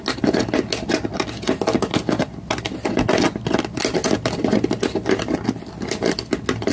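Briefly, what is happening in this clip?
Multitool needle-nose pliers biting and tearing around the edge of a metal can lid, a fast, irregular series of sharp metallic snips and crunches as the lid is torn open bit by bit.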